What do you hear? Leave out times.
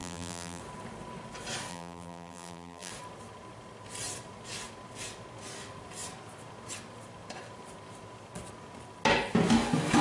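Wooden spatula stirring and scraping a bulgur salad in a frying pan, with scattered knocks of the spatula against the pan.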